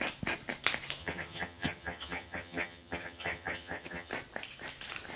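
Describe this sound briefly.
Lobster meat being pulled apart and picked by hand, close to the microphone: a dense run of small wet clicks and crackles.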